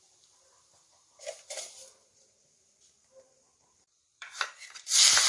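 Chopped shallots dropped into hot coconut oil in an iron kadai, sizzling loudly from about four and a half seconds in. Before that, a few light knocks.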